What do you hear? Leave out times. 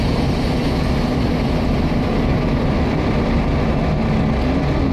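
Scania N94UD double-decker bus's diesel engine running under way, heard from inside the lower-deck saloon.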